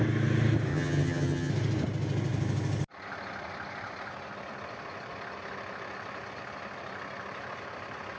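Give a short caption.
Scania V8 diesel engine running steadily under way, heard from inside the truck's cab as a loud low drone.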